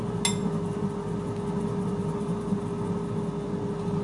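Steady hum of a countertop air fryer running, with two light clinks of kitchenware, about half a second in and near the end.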